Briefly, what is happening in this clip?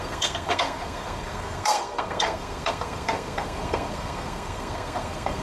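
An 11/16-inch combination wrench clicking and tapping against a nut and the steel sawmill frame as it is worked around in short turns where there is little room to swing. The clicks come irregularly.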